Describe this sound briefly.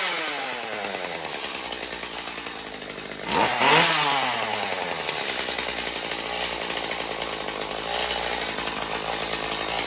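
Echo two-stroke chainsaw engine, bar and chain off, catching on the pull and running.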